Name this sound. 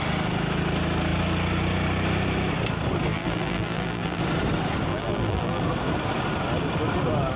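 vehicle engine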